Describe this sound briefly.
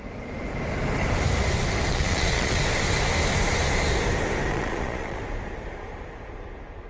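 N700-series Shinkansen train passing through the station at speed: a loud rushing noise of wheels and air with a steady high whine.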